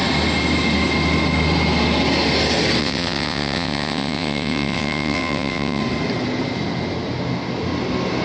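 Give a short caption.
Nine-car GWR Class 800 bi-mode train pulling away under diesel power.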